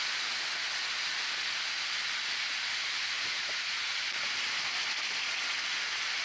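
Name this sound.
hot rock in water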